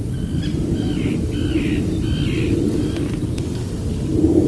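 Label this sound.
bird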